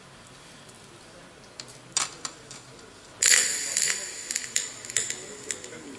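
Podium microphones being handled and adjusted on their stands. A loud rustling knock comes about halfway through, then hiss that fades, with several sharp clicks over the next couple of seconds.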